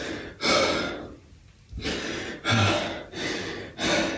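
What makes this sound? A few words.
breathing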